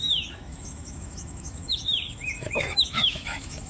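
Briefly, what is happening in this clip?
Birds calling over and over outdoors, short falling calls, often two in quick succession, over a faint steady high trill.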